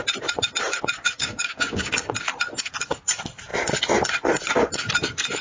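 Chopsticks rapidly clicking and scraping against a bowl as sauce-soaked rice is shoveled into the mouth, mixed with close chewing mouth sounds; a dense run of sharp clicks, several a second.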